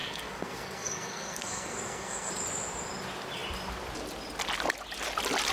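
Steady riverside background of running water, with a high thin whistling call for about two seconds early on. In the last second and a half, louder irregular splashing as people wade through shallow river water.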